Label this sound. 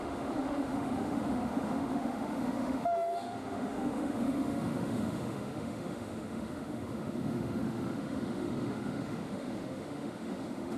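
train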